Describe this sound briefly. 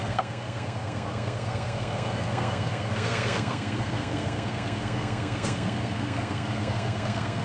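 Commercial kitchen background: a steady low machine hum with water running from a tap, and a few brief knocks and clatters.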